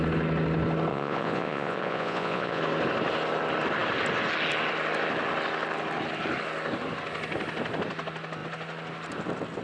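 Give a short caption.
Helicopter flying, a steady engine and rotor hum with a fine rapid beat.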